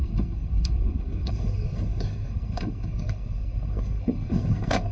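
Hands working bread dough on a wooden board: scattered light taps and clicks as rounds of dough are pressed and set down, with one sharper click about four and a half seconds in, over a low steady rumble.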